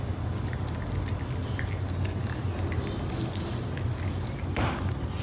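Parson Russell Terrier puppy chewing and biting a brussels sprout, a run of faint small clicks and crunches, with one sharp, louder click about four and a half seconds in.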